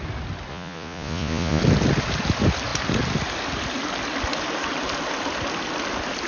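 Shallow mountain creek running over stones: a steady rush of water, with a few low thuds about one and a half to two and a half seconds in.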